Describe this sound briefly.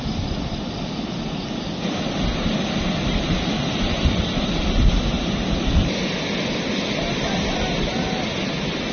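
Steady wash of ocean surf.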